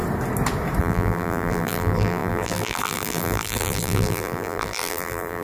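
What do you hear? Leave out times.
A tool knocking and scraping against a glazed door, with glass cracking and crunching.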